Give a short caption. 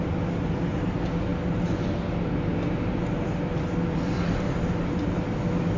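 Steady low mechanical hum with a few held tones, even throughout.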